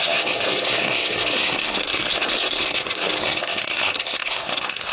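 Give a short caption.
Suzuki DR650's single-cylinder four-stroke engine running under way.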